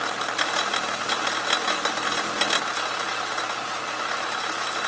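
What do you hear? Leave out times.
Atlas 10-inch turret lathe running steadily, its motor and spindle humming with a light clatter, while a small drill in the turret is fed into a steel collet blank.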